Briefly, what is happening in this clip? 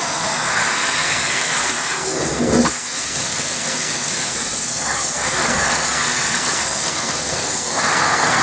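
Fiber laser tube cutter cutting a rectangular steel tube: a loud, steady hiss of assist gas from the cutting head.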